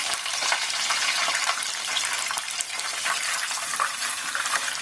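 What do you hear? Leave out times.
Breaded pork cutlet (tonkatsu) deep-frying in a pot of hot oil: a steady sizzle with dense, fine crackling.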